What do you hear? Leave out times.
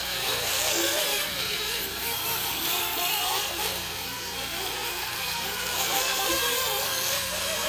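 Several nitro RC buggy engines buzzing at high revs as they race, the pitch wavering up and down as they throttle and brake.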